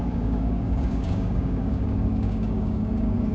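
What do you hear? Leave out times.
Scania N230UD OmniCity double-decker bus's five-cylinder diesel engine running under way, heard from inside the lower saloon, with a whine that glides slowly up and down in pitch.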